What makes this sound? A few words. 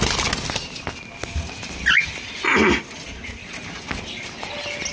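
cockatiel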